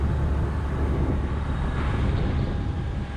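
Engine and road noise heard inside a moving truck's cab: a steady low drone under a rushing haze, with the drone easing a little about halfway through.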